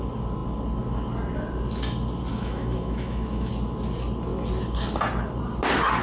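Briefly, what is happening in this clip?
Utensils and dishes clinking and clattering as cooked sushi rice is scooped out and handled: a few light clicks.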